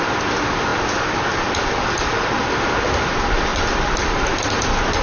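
Computer mouse clicking a handful of times at irregular intervals, with a quick run of clicks near the end, over faint steady room noise.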